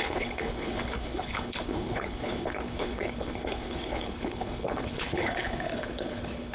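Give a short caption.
Close-up eating sounds: a person biting and chewing a homemade KFC-style chicken twister wrap, with wet mouth noises and many irregular sharp clicks and smacks.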